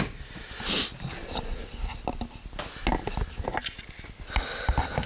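Hand tools at work on the engine: scattered metal clicks and knocks of a ratchet and socket on a bolt and other parts in the engine bay. The sharper knocks come in the second half.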